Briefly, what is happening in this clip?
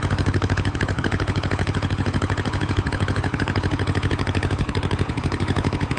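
1956 John Deere 420W tractor's two-cylinder engine running steadily under way, its exhaust firing in a fast, even pulse. The engine runs smoothly.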